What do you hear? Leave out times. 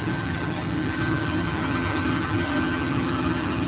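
Hand-held hair dryer blowing steadily, with a thin high whine over its hiss.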